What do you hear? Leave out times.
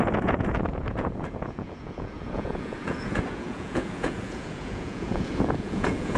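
Passenger coaches rolling past at low speed, the wheels clicking over the rail joints.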